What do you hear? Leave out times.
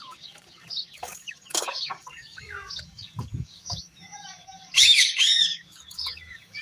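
Grey francolin (dakhni teetar) chicks peeping and chirping continuously in quick short notes.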